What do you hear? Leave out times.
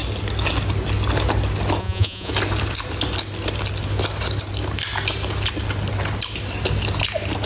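Close-miked wet eating sounds: chewing and squelching of soup-soaked bitter melon and pork, with broth dripping and small wet clicks throughout, over a steady low hum.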